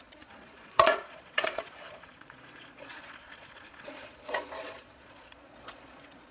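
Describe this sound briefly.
A few sharp clinks and knocks of a metal bowl and bamboo sticks being handled over a cooking fire.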